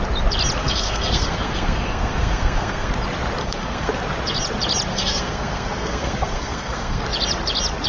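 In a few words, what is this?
jet aircraft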